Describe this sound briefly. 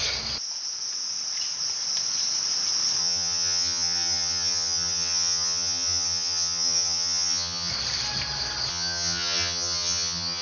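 Insects chirring in a steady high-pitched drone, with scattered clicks and knocks.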